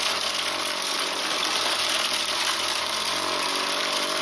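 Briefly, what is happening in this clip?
Motor of a homemade wooden corn sheller running steadily.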